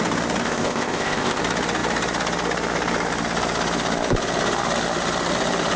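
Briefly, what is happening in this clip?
Military transport helicopter's rotor and turbine noise, steady and slowly growing louder as it approaches.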